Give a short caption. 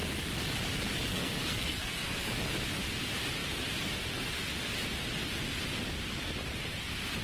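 Strong wind buffeting the microphone: a loud, steady low rumble with an even hiss above it.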